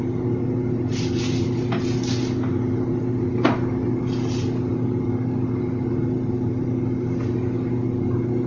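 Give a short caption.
Steady low electrical hum of room tone.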